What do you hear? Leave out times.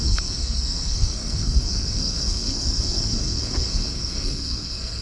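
Steady high-pitched insect chorus.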